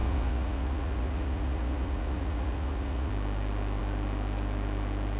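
Steady low electrical hum with a faint hiss and no other events: mains hum picked up in the recording.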